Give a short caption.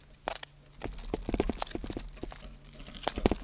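Gravel bike riding off over loose gravel and bare rock.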